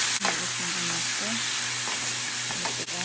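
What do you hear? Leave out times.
Chicken liver and onions sizzling loudly in a stainless steel pan while being stirred with a wooden spoon.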